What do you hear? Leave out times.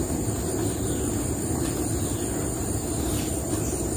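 Steady forest ambience of insects chirring in high even bands.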